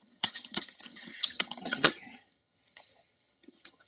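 Red snow crab shell being broken and picked apart by hand: a quick run of sharp cracks and clicks of hard shell in the first two seconds, then a few scattered clicks.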